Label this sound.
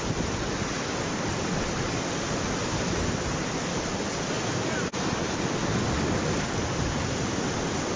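river rapids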